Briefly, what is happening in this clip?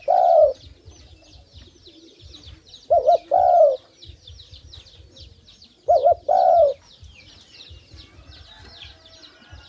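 Spotted dove cooing.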